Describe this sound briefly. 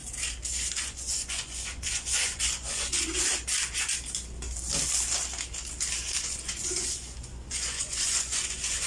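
Large fabric scissors cutting through a sheet of pattern paper in repeated snips, with the paper rustling and crinkling as it is turned and handled.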